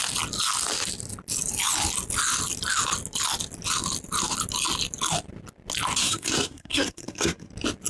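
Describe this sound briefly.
Close-miked crunching and chewing of crispy breaded fried shrimp.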